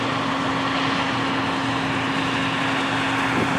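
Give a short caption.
A John Deere C670i combine and a Valtra N163 tractor running steadily at work in the field: a constant engine drone with one steady hum, under a rushing machinery noise.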